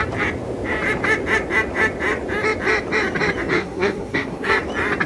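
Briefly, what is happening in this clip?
Ducks and geese calling.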